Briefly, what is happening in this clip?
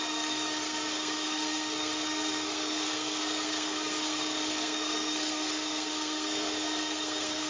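Electric blower drawing gas through a wood gasifier, running at a constant speed: a steady whine over a rushing of air.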